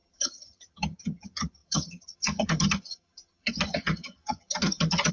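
Typing on a computer keyboard to enter a search: quick, irregular runs of keystrokes with short pauses between them.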